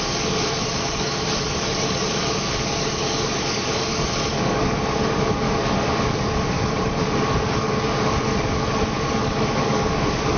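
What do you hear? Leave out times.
Steady drone of running industrial machinery.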